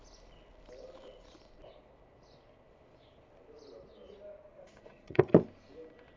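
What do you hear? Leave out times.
Birds chirping steadily in the background, with a couple of light knocks.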